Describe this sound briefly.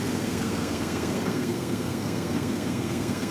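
Electric potter's wheel running steadily with a low, even hum, spinning a freshly poured acrylic painting.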